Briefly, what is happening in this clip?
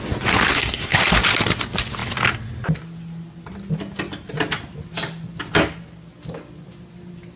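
Glossy magazine pages crinkling and tearing in a long run of sharp rustles as a pet worries at the magazine.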